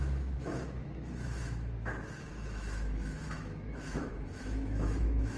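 A straight screed rule being drawn back and forth over a loose sand-and-cement subfloor mix, giving repeated gritty scraping strokes. A steady low rumble runs beneath.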